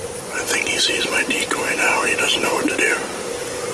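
A man whispering for about two and a half seconds, starting just under a second in.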